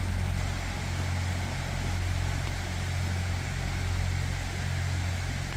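A steady low hum under an even hiss, with two faint ticks.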